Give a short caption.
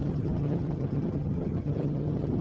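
Strong wind blowing across the microphone: a loud, steady rush with heavy low rumble, changing character a few times.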